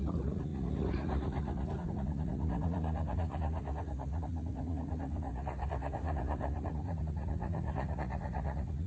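Fineliner pen tip scratching on paper in quick, short back-and-forth strokes while colouring in an area, over a low steady hum.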